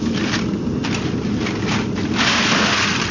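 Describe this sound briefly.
A steady low rumble, loud and noise-like.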